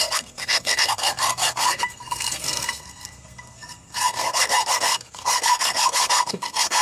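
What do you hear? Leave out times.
A round file rasping rust out of the air holes of an old rusted charcoal iron, in spells of quick back-and-forth strokes with short pauses.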